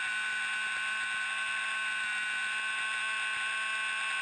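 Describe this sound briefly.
Jett .90 two-stroke glow engine of an RC airplane running, heard close up from the plane's belly.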